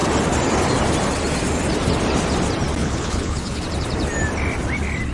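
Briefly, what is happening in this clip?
Outdoor ambience.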